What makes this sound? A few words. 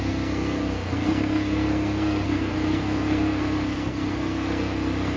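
ATV engine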